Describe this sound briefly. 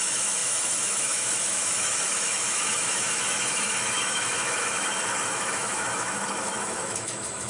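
CK0640A mini CNC lathe turning a small metal workpiece under a stream of coolant: the spindle and cutting tool make a steady, even machining noise.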